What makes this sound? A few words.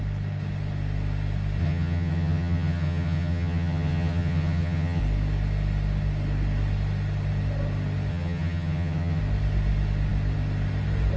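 fan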